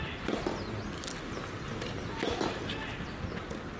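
Two sharp pocks of a soft-tennis racket striking the rubber ball, about two seconds apart.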